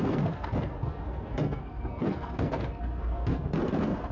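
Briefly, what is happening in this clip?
Fireworks display: many sharp bangs of aerial shells bursting in quick, irregular succession over a continuous crackling rumble.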